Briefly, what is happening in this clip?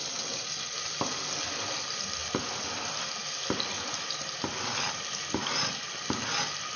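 Diced tomato and onion frying in hot oil in a stainless steel saucepan.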